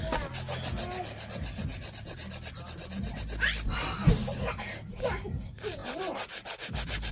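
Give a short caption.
Hand nail file rubbing over the tip of an acrylic nail in rapid, even strokes, rounding and shaping the nail.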